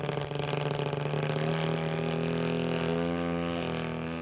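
DLA 112cc twin-cylinder two-stroke gas engine and propeller of a 35% scale Pilot RC Extra 260 model plane in flight. The engine note climbs steadily in pitch for a couple of seconds, then drops about four seconds in.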